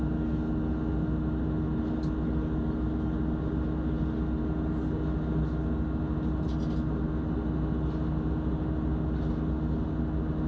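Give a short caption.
Steady cabin drone of an Airbus A320-211 in flight, from its CFM56-5A1 turbofan engines, with a steady low hum. A few faint ticks sound over it.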